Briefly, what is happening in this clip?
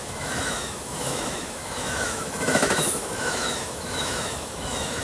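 Amtrak Superliner bilevel passenger cars rolling past at speed, their wheels rumbling and clacking on the rail.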